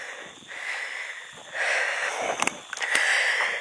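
A person's breathing close to the microphone while walking: a few breathy swells, roughly one a second, with a faint click or two.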